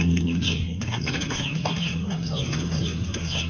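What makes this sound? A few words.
bird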